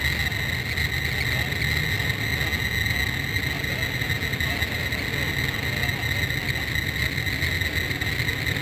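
A full field of dirt-track race cars' engines running together at parade speed: a loud, steady, low drone with a constant buzzing tone above it.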